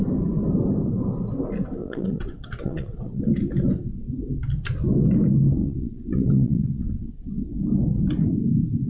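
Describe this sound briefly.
Computer keyboard typing in irregular runs of keystrokes, over a steady low hum.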